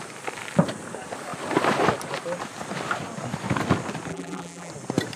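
Footsteps on dry dirt and gravel, with scattered knocks and rustling of gear as a rifle and pack are set down on the ground.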